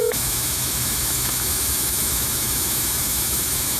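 Phone ringback tone heard through an iPhone's speakerphone: the steady ring cuts off about a third of a second in. Then comes the silent gap between rings, with only faint hiss, as the call goes unanswered.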